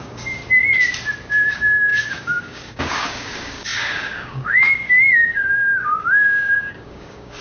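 A woman whistling a short tune in two phrases of a couple of seconds each, with clothes rustling as she handles laundry in a plastic basket.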